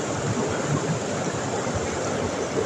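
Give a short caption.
River rapids: water rushing and splashing over rocks and boulders in a steady, even rush.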